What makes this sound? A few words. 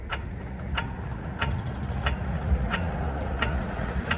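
trolley jack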